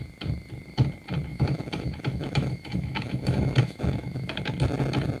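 Side handle being screwed by hand into an angle grinder fitted with a chainsaw adapter: a quick, irregular run of small clicks and rattles from the handle's threads and the plastic and metal parts. A faint steady high whine sits underneath.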